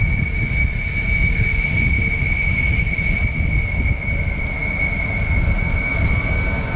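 Rhaetian Railway Ge 4/4 III electric locomotive hauling a passenger train on approach: a low rumble with a steady high-pitched squeal over it that fades out about six and a half seconds in.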